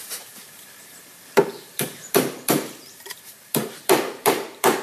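Hammer blows on a thin metal rod clamped in a bench vise, bending it over the jaw: eight sharp strikes in two runs of four, about three a second.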